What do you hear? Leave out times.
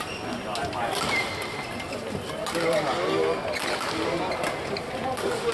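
Badminton rally: rackets striking a shuttlecock back and forth, a series of short sharp hits, over the murmur of spectators' chatter in the hall.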